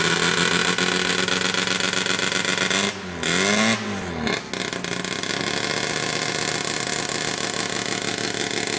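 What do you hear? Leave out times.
Mazda 13B two-rotor rotary engine in a 1971 Datsun 1200 coupe running.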